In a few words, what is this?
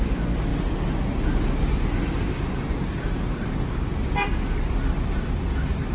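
bus engine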